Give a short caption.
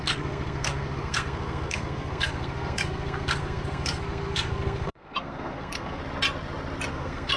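Belt-driven sugarcane crusher running.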